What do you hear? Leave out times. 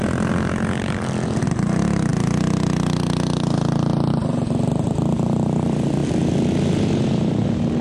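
Several small go-kart engines racing together, a continuous drone whose pitch rises and falls as the karts accelerate and let off.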